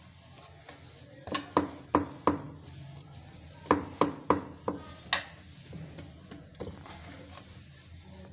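Short sharp knocks and clicks while stuffed paratha dough is gathered and pressed by hand on a wooden rolling board, coming in two quick runs of about four and five.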